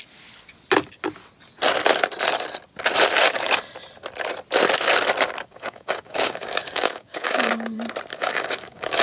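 Loose plastic Lego pieces clattering and rustling as a hand rummages through a plastic tub of parts, in a run of irregular noisy bursts starting about a second in.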